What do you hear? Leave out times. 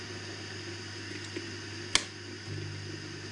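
Model railway freight train running on the layout's track.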